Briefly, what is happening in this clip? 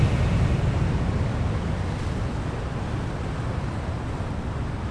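Ocean waves breaking and washing over a rocky shore: a steady rushing of surf that slowly grows quieter.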